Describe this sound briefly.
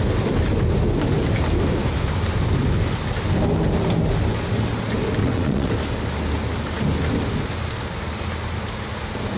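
Steady rain with rolling thunder.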